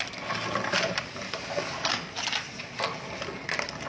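Small plastic toys clicking and knocking against each other and against a plastic toy trailer as toy cars are set into it, in irregular taps.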